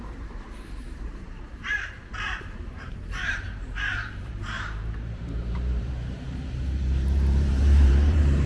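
A crow cawing, a run of about six short harsh calls half a second or so apart. Underneath is a steady low traffic rumble that grows louder near the end as a vehicle approaches.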